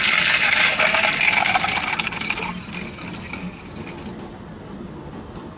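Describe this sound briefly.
Lemonade poured from a plastic bottle over ice into a plastic cup.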